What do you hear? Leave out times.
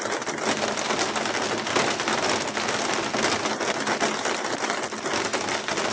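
Hail and heavy rain pelting terracotta roof tiles, a steady dense clatter of countless small impacts.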